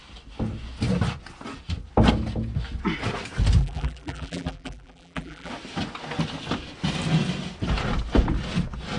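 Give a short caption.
A large rigid sheet being worked into a tight opening in wooden stud framing: irregular knocks and thuds as it bumps the studs, with stretches of scraping as it is shoved and slid.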